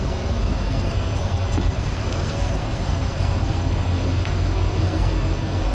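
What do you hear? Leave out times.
Steady low background rumble with a few faint, sharp clicks.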